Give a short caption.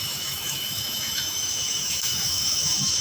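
Steady high-pitched drone of forest insects.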